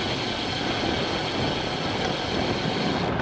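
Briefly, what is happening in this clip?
Steady rush of wind over a bike-mounted GoPro's microphone, mixed with road-bike tyres rolling on asphalt at speed.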